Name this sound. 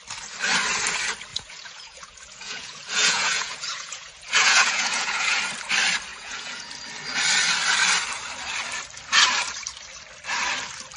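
RC car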